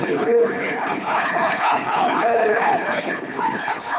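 Voices of several people talking and calling over one another. There is a single short click partway through.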